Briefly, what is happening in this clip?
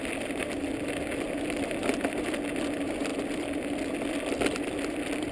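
A dog-pulled kick scooter rolling steadily over a snow-covered path: a continuous low hum and hiss from its wheels and frame.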